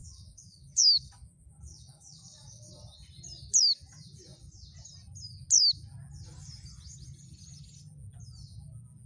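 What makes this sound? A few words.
white-eye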